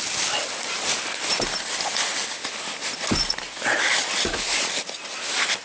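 Nylon hammock and bug-net fabric rustling, with scattered light clicks and knocks, as a person shifts about and climbs out of a camping hammock.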